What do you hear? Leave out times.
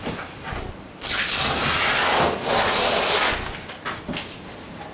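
Adhesive vinyl wrap being peeled from its backing and pressed down by hand onto a wooden cornhole board: two long stretches of papery hiss.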